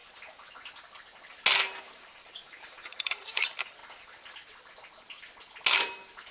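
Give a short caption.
PCP air rifle firing.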